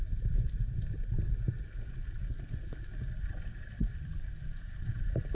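Muffled, churning low water rumble with scattered knocks and clicks, one sharper knock about three and a half seconds in.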